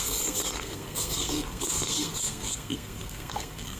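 A person slurping up a mouthful of yellow chicken noodles served without broth, a run of short wet sucking bursts over the first two seconds or so, then quieter chewing with the mouth closed.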